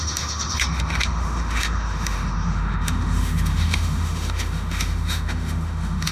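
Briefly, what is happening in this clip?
Scattered small clicks and taps of hand work: a screwdriver turning the wire terminal screws on the back of a Ring Video Doorbell Pro, and the plastic doorbell being handled and fitted to its mounting plate, over a steady low hum.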